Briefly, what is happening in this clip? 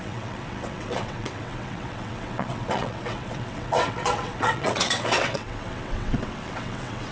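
Kitchenware clattering at a prep counter.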